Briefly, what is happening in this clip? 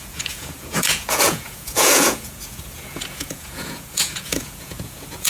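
Hot glue gun being worked around a PVC ring: faint scattered sharp clicks and three short rubbing swishes as the gun and ring are handled.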